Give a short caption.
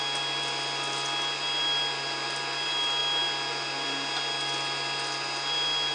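The small battery-powered suction motor of a Casdon toy Dyson DC14 vacuum cleaner running with a steady whine, as its crevice nozzle sucks up small paper dots through the hose.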